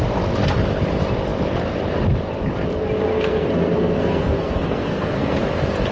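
Steady drone of an engine holding several steady tones, with wind rumbling on the microphone and a brief thump about two and a half seconds in.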